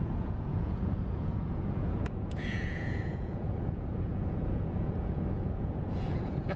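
Steady road and engine noise inside the cab of a pickup truck moving at highway speed, a constant low rumble.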